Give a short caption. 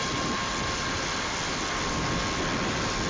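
Strong wind rumbling and buffeting a small camera's built-in microphone, mixed with small waves washing onto a pebble beach.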